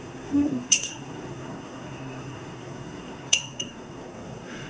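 A spoon clinking against a glass bowl while desi ghee is scooped out onto the rice: a soft thud then a clink about a second in, and two quick clinks about three and a half seconds in.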